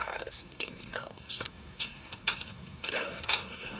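Indistinct whispered voice from a home voice recording playing back on a computer, with a few sharp clicks scattered through it.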